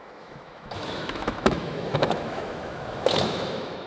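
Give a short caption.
Skateboards on a concrete skatepark.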